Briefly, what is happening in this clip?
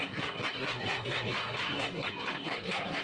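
Stone crusher running.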